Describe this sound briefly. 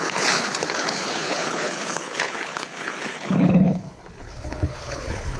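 Ice skates scraping and hockey sticks clacking on the puck and ice during play, a steady rasp with frequent sharp clicks.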